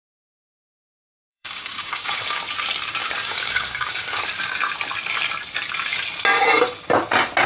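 Pot of ezogelin (red lentil) soup simmering on the stove, a steady bubbling hiss that starts about one and a half seconds in, while it is ladled and stirred. A few louder stirring strokes in the pot come shortly before the end.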